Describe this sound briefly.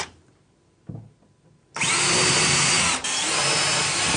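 Cordless drill drilling holes through the back panel into the back rail of a chipboard kitchen base unit.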